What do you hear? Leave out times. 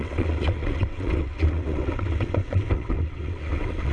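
Water rushing and splashing along a surfboard as it runs on a wave, heard through a board-mounted action camera, with wind buffeting the microphone as a heavy low rumble.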